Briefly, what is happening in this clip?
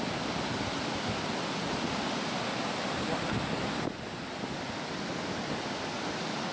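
Brown river water pouring over a low weir dam and churning in the turbulent white water below it: a steady, loud rush.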